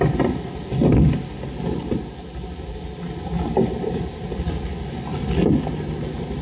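Several dull knocks and thumps, the loudest about a second in, over the steady hiss of an early sound-film soundtrack.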